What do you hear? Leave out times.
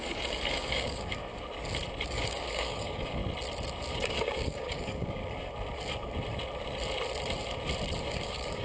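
Steady rumble of a bicycle riding over a paved street, tyre and wind noise picked up by a camera mounted on the bike.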